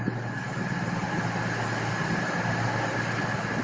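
CrossCountry Voyager diesel multiple unit's underfloor diesel engines idling steadily at the platform, a constant hum with a steady higher whine. A couple of brief knocks at the very start.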